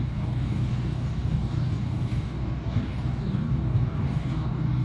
Helicopter flying Mc Donnell Douglas 520N flying
transportation, flying, flight, Helicopter, aviation